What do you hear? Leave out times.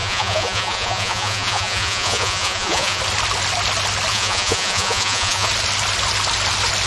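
Water cascading down a stone-clad wall into a swimming pool.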